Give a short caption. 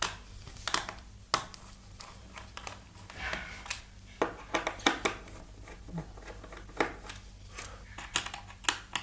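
Small screwdriver loosening the screws of a Dell E7470 laptop's bottom cover: scattered faint clicks and scrapes of the tool in the screw heads and against the plastic case, over a steady low hum.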